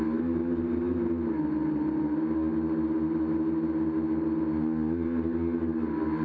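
Tricopter's electric motors and propellers buzzing loudly up close, a steady multi-tone drone whose pitch dips and rises a little as the throttle changes.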